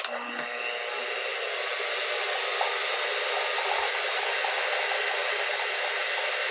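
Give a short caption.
Electric hand mixer running at medium speed, its twin wire beaters whipping eggs and sugar in a glass bowl.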